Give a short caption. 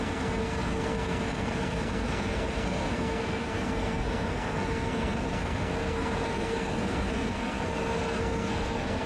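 A car driving at steady speed through a road tunnel: continuous tyre and engine rumble with a constant droning hum underneath.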